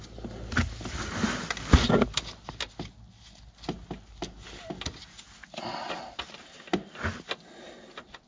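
Scattered small clicks, knocks and rubbing as a rubber-gloved hand works a plug against the Yamaha Viking's front differential housing, trying to start its fine threads by hand. The sharpest knocks come about a half and one and a half seconds in.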